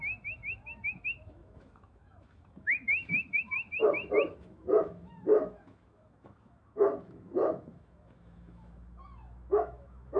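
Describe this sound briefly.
A bird gives two quick runs of short rising chirps.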